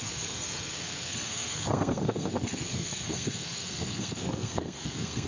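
Heavy rain pouring down in a steady hiss, with wind buffeting the microphone. The sound changes abruptly about one and a half seconds in, from a bright hiss to a lower, gustier rush.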